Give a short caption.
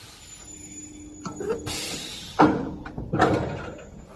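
Magnabend 1250E electromagnetic sheet metal brake being worked.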